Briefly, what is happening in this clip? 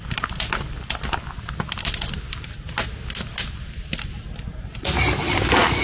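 Scattered sharp snaps and clicks of handled wood.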